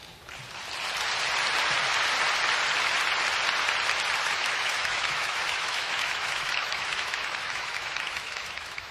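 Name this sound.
audience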